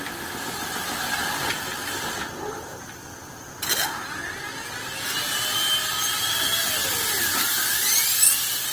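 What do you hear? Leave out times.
Compressed air hissing through a dryer vent duct as an air-powered cleaning tool whirs inside it, blowing packed lint out of the pipe. The whirr rises and falls in pitch.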